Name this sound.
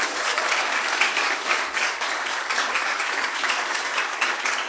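applause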